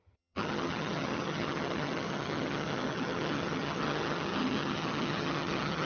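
Rushing water of a small mountain creek cascading over rocks, a steady loud rush that cuts in abruptly about half a second in.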